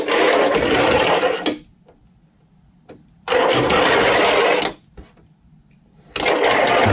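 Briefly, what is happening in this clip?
Fingerboard wheels rolling on a miniature half-pipe ramp.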